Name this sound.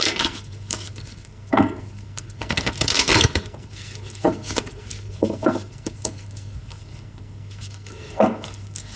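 playing cards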